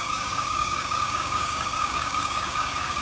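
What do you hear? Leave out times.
The 1960 International Metro's engine running for the first time in over 30 years.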